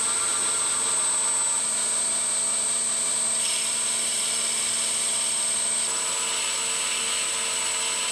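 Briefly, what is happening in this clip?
Schaublin 102 lathe running with a steady high whine while a high-speed steel boring bar cuts the bore of a brass clock mainspring barrel cap to take a bushing.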